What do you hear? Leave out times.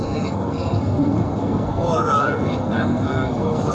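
Voices reciting psalm verses in short phrases, over a loud, steady rumbling background noise.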